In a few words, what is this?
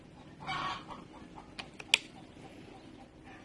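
air rifle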